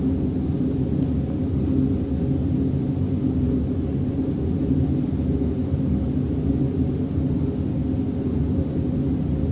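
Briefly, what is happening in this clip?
A steady low hum with some rumble, even throughout, with no distinct events.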